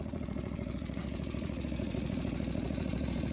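The 20 hp liquid-cooled two-cylinder Kawasaki FD620D engine of a John Deere 425 garden tractor running steadily, getting a little louder toward the end.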